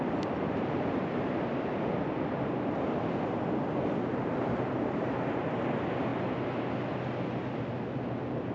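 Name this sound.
surf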